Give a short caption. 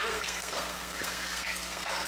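Small handling noises: scattered soft clicks and rustles.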